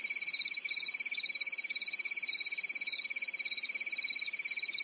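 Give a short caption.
Steady chorus of insects: a continuous high whine with a shrill, evenly pulsing trill above it.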